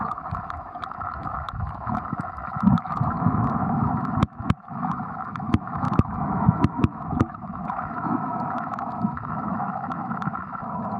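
Water sloshing and gurgling close to the microphone, with a steady whooshing background and many scattered sharp clicks.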